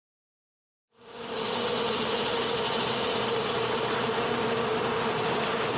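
Honeybees buzzing in a steady hum around an opened hive, fading in after about a second of silence.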